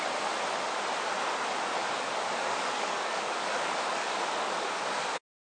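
Steady rush of fast-flowing river water, an even hiss that cuts off suddenly about five seconds in.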